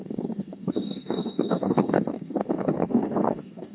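Referee's whistle blown once for the kickoff: a single shrill blast of just over a second, starting about a second in, over a constant crackling background.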